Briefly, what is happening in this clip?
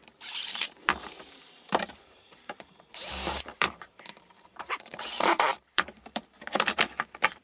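Workshop handling noise as a cedar end block and a half-round PVC pipe are pushed together and fastened.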